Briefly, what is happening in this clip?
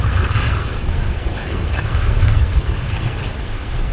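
Double-bladed kayak paddle dipping and splashing in repeated strokes, with water swishing along the hull. A steady low wind rumble runs on the microphone underneath.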